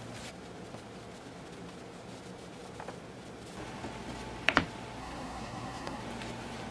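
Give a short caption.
Layers and parts of a large wooden padlock being set down and stacked.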